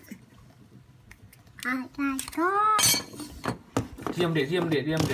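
Small clicks as a Nokia 6300's metal battery cover is worked off, then a sharp metallic clatter on a wooden desk about three seconds in. A child's high voice calls out just before the clatter, and talking follows.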